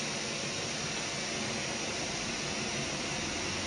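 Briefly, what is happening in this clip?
Steady rushing machinery noise with a strong hiss, running without a break.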